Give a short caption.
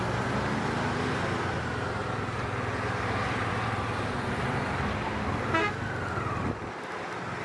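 Road traffic passing close by on a highway: a diesel lorry and a van, their engines rumbling and tyres hissing on the asphalt.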